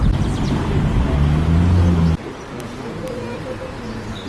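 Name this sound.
birds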